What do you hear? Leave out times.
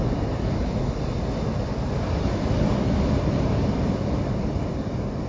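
A steady, low rumbling noise with no clear beat or tune, swelling and easing slowly.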